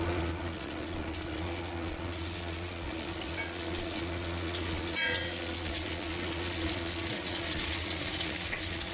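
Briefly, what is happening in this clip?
Flour-coated chicken wings sizzling as they pan-fry in a little hot oil in a stainless wok over high heat.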